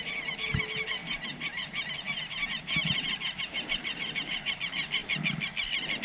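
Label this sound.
insects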